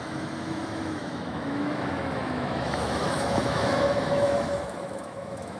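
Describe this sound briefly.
Side-loader recycling truck's diesel engine running as it drives along the street.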